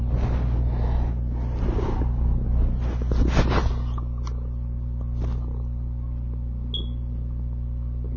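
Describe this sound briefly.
Domestic cat purring steadily, right against the microphone.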